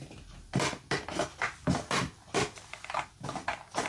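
Irregular sharp plastic clicks and knocks, about ten of them, as a LEGO train locomotive and its track controller and cable are handled. No motor is heard running: the train fails to start, which the owners put down to old, worn cables.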